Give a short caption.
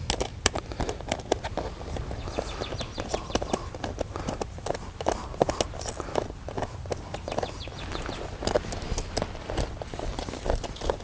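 Small, irregular clicks and taps of hand-fitted hardware.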